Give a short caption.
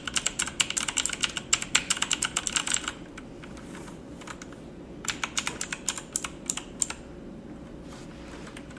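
Typing on a computer keyboard: runs of rapid key clicks that stop and start, with short pauses between bursts, over a faint steady hum.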